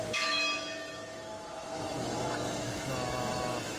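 A metal temple bell struck once, a sharp ring with many high overtones that dies away over about a second and a half.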